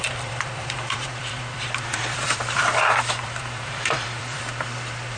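Scattered light clicks and taps from a hot glue gun and paper craft pieces being handled on a cutting mat, with a brief rustle about two and a half seconds in and a sharper click about four seconds in.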